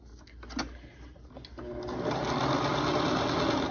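Domestic sewing machine sewing a stretch stitch through fabric: it starts about halfway through, builds up to a steady run, and stops just before the end. A couple of faint taps from handling the fabric come before it.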